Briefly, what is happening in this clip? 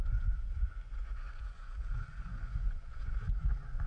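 A Honda CRF250L dirt bike going down on slippery clay.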